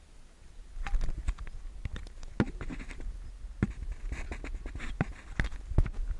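Irregular sharp knocks and scrapes on a GoPro's housing over a low, muffled rumble.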